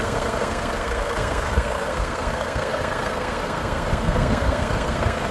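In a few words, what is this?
truck engine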